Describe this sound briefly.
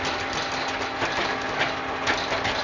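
Miniature ride-on train, a model of the HB-E300 Resort Shirakami, running along its narrow track: a steady motor hum under the rattle of the small car.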